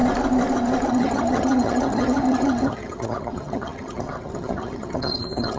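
Elna eXperience 450 computerized sewing machine stitching the closing bartack of an automatic buttonhole, a steady fast hum with a fine rapid ticking of the needle, for about three seconds before it stops.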